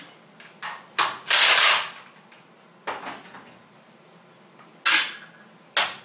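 Sharp clicks and metal knocks as the dial-indicator Z-height gauge tool is released and taken out of a CNC milling machine's spindle. There are about seven separate knocks, the loudest two close together about a second in.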